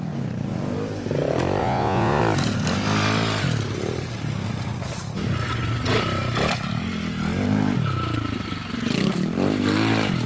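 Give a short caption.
Small pit bike engine revving up and backing off over and over as it is ridden over dirt jumps.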